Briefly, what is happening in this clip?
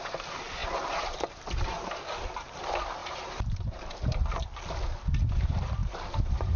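A hand mixing raw goat meat with spice paste in a large aluminium pot: wet, squelching mixing noise.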